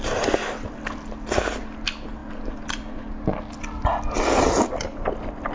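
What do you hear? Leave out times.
Close-miked slurping of saucy noodles.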